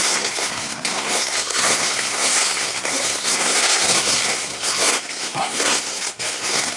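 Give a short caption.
Clear plastic bag and bubble wrap crinkling without a break as they are handled and pulled open around a microphone.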